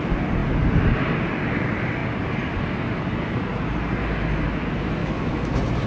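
British Airways Boeing 787's Rolls-Royce Trent 1000 jet engines running at approach power as it comes in to land, a steady rushing noise, with low wind rumble on the microphone.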